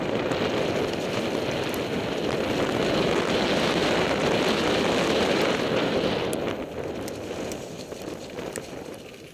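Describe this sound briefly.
Mountain bike descending fast on a gravel forest trail: a continuous rush of wind on the microphone and tyres on loose ground, with frequent small rattles and clicks from bumps.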